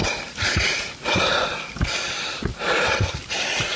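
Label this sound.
breathing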